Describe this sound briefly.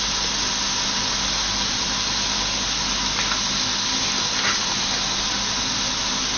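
Pork steaks sizzling in a closed Tefal OptiGrill Plus contact grill, a steady, even hiss.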